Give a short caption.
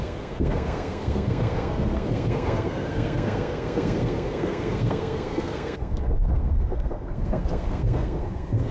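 Footsteps echoing through an underground railway station passage.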